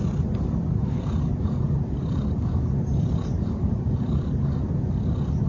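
Munchkin cat purring, a faint, steady low rumble with a gentle regular pulse.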